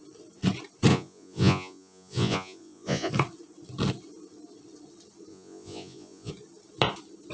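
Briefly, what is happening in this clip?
Kitchen knife chopping onion on a wooden chopping board: sharp knocks of the blade on the board at an uneven pace, some in quick pairs, with short pauses between.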